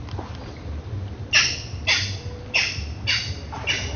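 A bird in the mangroves giving a series of five loud, harsh calls in quick succession, about two a second, starting about one and a half seconds in.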